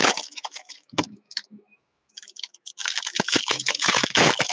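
Foil wrapper of a Topps baseball card pack crinkling as it is torn open by hand. A burst of crackling at the start, a short lull, then a longer stretch of crinkling from about two and a half seconds in.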